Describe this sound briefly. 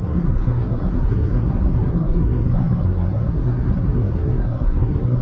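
2020 Fiat Egea hatchback with a 1.6-litre diesel cruising at motorway speed: a steady, unbroken low rumble of engine drone and tyre and road noise.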